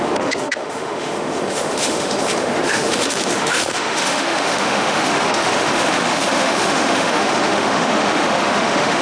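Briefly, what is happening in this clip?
Surf washing in on a sandy beach.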